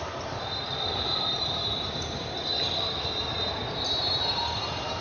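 Steady background noise from a gym during a basketball game, with a high, steady squealing tone that starts under a second in, holds for about three seconds, then gives way to a fainter, lower tone.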